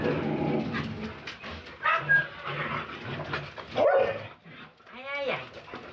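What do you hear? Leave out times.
Several excited dogs giving short barks and yelps.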